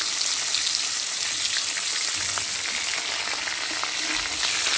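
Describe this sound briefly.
Food sizzling as it fries in hot oil in a metal karahi, with a spatula scraping now and then. The sizzle fades almost to silence.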